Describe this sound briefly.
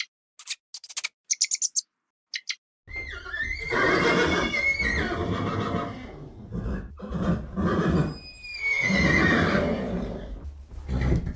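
A few short, high-pitched chirping bursts cut by silence.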